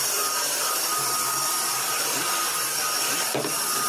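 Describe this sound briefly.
Stick vacuum cleaner running on a rug: a steady rush of air with a thin motor whine, starting abruptly at the outset.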